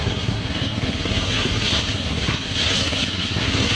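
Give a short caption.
ATV engine running steadily while riding, with no big revs, and a few short knocks from the rough trail.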